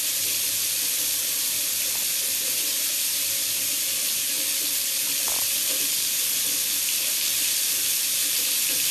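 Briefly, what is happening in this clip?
Bathroom sink faucet running steadily, water pouring into the basin. The water is left on as a leak test for freshly tightened drain fittings.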